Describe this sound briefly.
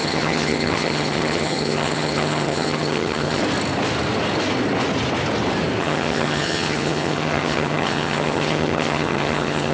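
Flatcars loaded with long welded rail rolling steadily past, steel wheels clattering on the track.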